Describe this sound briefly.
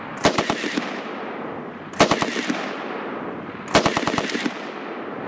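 Bren Mk II .303 light machine gun firing short bursts of a few rounds each, about eight bursts, each trailing off in an echo.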